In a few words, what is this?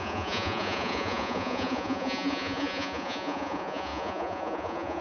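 subway train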